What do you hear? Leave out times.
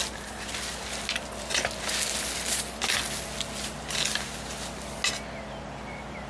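Long-handled hoe chopping into and dragging loose soil, with irregular sharp knocks of the blade hitting the ground.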